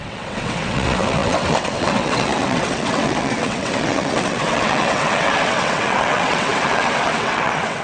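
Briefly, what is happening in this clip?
MÁV Class 480 electric locomotive and its InterCity coaches passing at speed, with the rushing noise of wheels on rail.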